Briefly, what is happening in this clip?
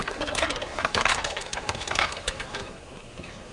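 Footsteps and clatter of a man climbing a fiberglass extension ladder: irregular knocks and rattles of boots on the rungs and gear on his belt.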